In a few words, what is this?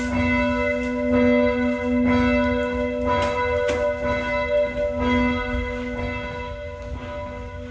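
church bell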